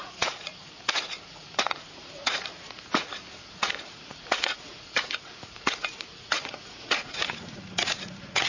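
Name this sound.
hoe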